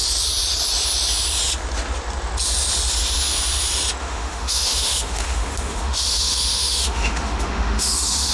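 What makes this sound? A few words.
spray can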